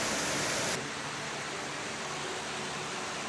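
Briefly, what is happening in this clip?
Rain-swollen mountain stream rushing over granite ledges as a small waterfall, a steady roar of white water.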